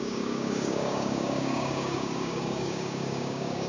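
A motor engine hums steadily at one even pitch. A few short, high chirps, as of a small bird, come about a second in and again near the end.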